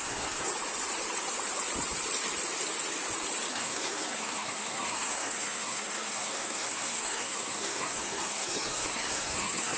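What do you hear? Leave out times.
Small shallow stream rushing and splashing over rocks.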